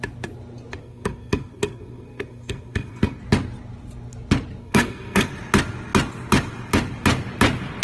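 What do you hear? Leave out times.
Ball-peen hammer lightly tapping a new rear hub seal into a bus wheel hub to seat it snug. Scattered light taps come first.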